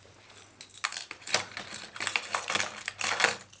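Fishing lures and their metal hooks clicking and clinking against each other and a plastic tackle box as they are handled and picked out. The clicks are irregular and come in quick clusters.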